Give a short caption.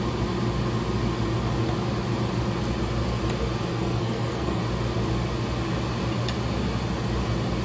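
Wood lathe running with a steady motor hum.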